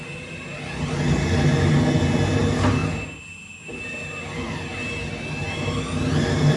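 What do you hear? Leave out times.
Kabolite 970 hydraulic RC excavator driving on its tracks: the hydraulic pump and track drive whine, with the tracks running along.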